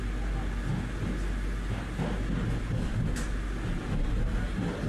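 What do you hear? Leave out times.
Madrid Metro Line 5 train running through the tunnel, heard from inside the car: a steady low rumble from the motors and wheels.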